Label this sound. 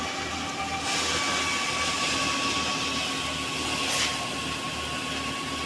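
thresher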